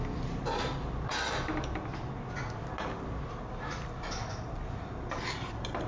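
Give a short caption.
Serving utensil scraping and clinking against a cooking pot and serving dish as chicken curry is ladled out. There are a few irregular clinks and scrapes.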